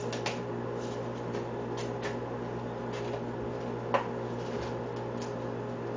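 Steady low hum with several steady tones, with scattered faint ticks and light clicks over it and one sharper click about four seconds in.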